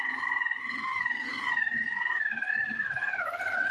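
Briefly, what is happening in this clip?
Electric bullet mixer / food processor motor running at speed while kneading chapati dough, a steady high-pitched whine.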